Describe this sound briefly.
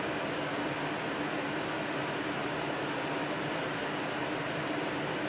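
Steady room noise: an even hiss over a low steady hum, with no other sound standing out.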